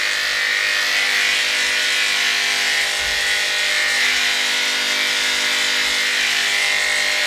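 Cordless electric dog clippers with a number 7 blade running with a steady buzz while clipping a poodle's coat.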